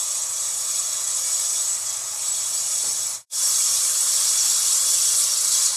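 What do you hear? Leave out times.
Lumber-yard woodworking machinery running with a steady hum.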